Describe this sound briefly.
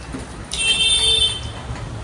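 Fingers gathering food on a plate, with a few light clicks and clinks against the plate, one ringing briefly.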